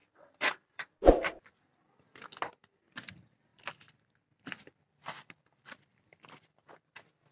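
Footsteps crunching on gritty, debris-strewn ground, a short crunch roughly every half second to second, with one heavier thump about a second in.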